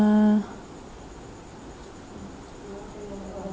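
A woman's voice holding one steady, hummed note for under a second at the start, followed by faint, quiet murmuring near the end.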